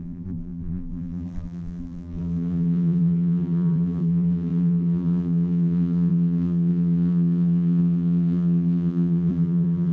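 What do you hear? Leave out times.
Outboard motor of a small aluminium boat running.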